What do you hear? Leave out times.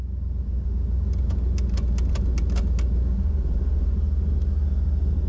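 Boosted 408 cubic-inch LS V8 idling, heard from inside the car's cabin.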